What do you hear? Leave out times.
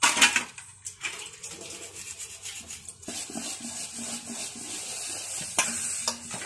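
A steel-wool scrubber scouring stainless-steel dishes in a sink: a scratchy rasp in long stretches, with a few sharp clinks of steel dishes knocking together.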